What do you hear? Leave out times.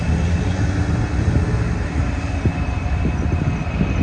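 Boeing C-17 Globemaster III's four Pratt & Whitney F117 turbofans climbing out: a loud, continuous jet rumble with a high whine that slowly falls in pitch as the aircraft passes and moves away.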